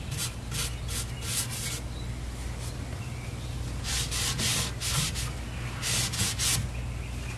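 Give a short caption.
Cloth rag rubbing dark furniture wax into the painted wood of a hutch: faint, quick scratchy strokes in several bursts with short pauses between.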